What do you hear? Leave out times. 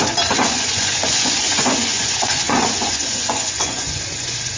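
Chopped onions frying with a steady sizzle in hot oil and ghee in a stainless steel pot.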